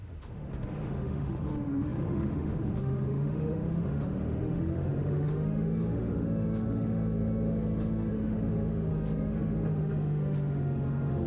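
Forklift engine picking up speed about half a second in, then running steadily at raised revs as the forklift drives.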